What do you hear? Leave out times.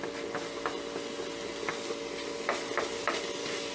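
Ground ham stirred in a nonstick frying pan.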